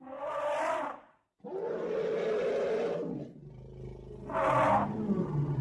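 Elephant calling three times. First comes a short call about a second long, then a longer rough roar, then a lower, pitched call that flares up loudly about four and a half seconds in before fading out.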